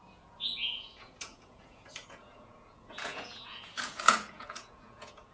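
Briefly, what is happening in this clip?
Clicks and clacks of a TEAC V-5000 cassette deck being handled: the cassette door is opened, a tape is loaded, and transport buttons are pressed.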